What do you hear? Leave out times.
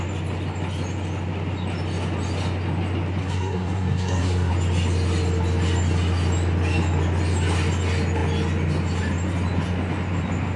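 Komatsu D31PX crawler bulldozer at work: its diesel engine runs with a steady drone under the clanking rattle of its steel tracks.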